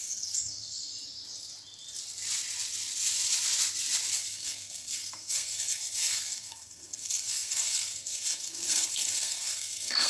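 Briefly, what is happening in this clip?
Crinkling and rustling of thin plastic food-prep gloves as hands lay fish and vegetables onto a flatbread, coming and going in patches.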